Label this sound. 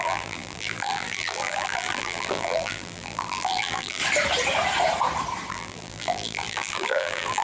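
bath water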